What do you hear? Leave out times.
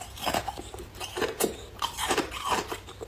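A person biting and chewing thin sheets of hard clear ice, with many sharp, irregular cracks and crunches as the ice snaps and breaks up between the teeth.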